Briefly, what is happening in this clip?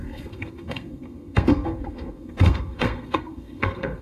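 Knocks and clatters from a prefab bathroom's plastic panels and fittings as they are stepped on and handled, about half a dozen in all.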